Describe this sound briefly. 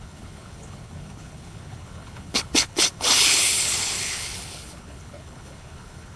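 Whitetail buck snort-wheeze: three short, sharp snorts.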